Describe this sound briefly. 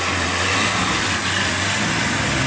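Toyota Land Cruiser BJ40's diesel engine revving hard under load on a steep mud climb. The revs fall away early.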